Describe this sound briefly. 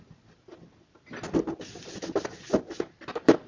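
Handling noise from a flat LED TV panel being gripped and shifted: scattered taps.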